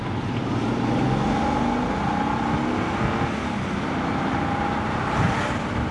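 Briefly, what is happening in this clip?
BMW 335i's N54 twin-turbo inline-six pulling under acceleration through a quiet, stock-style exhaust, heard inside the cabin. The engine note climbs with the revs and shifts as the car changes gear, over steady road noise.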